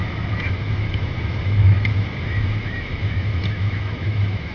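Wind buffeting the microphone: a low, uneven rumble that swells and fades, with faint small ticks above it.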